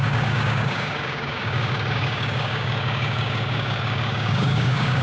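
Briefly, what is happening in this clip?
John Deere tractor's diesel engine working hard to haul a brick-loaded trolley stuck in soft sand, hard enough that the front wheels lift off the ground.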